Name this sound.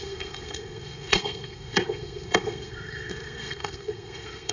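knife chopping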